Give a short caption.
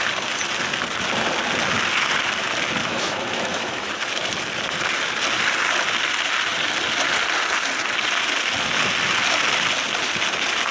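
Cannondale mountain bike rolling down a dirt single-track: a continuous crackling rush of tyres on dirt and gravel with wind on the helmet microphone, broken by a few sharp clicks.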